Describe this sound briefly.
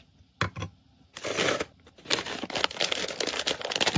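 Close-up handling sounds of packing dry pet food: kibble rattling against a glass bowl as it is scooped and poured, clicks from a plastic storage container's lid, and plastic bags crinkling. These come in short bursts with brief quiet gaps between them.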